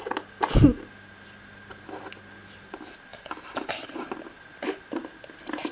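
Littlest Pet Shop plastic toy figures handled on a tabletop: a sharp click, a heavier thump about half a second in, then a scatter of light taps and clicks as the figures are picked up and set down.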